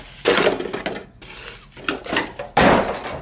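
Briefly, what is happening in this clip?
Cardboard packaging being handled and a soft white wrapping being unfolded: a string of sharp taps and knocks of cardboard, with longer bursts of crinkly rustling.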